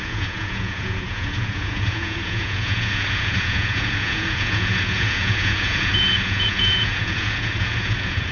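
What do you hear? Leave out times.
Honda Dazzler motorcycle riding at speed: steady wind rush on the camera's microphone over the engine and tyre noise.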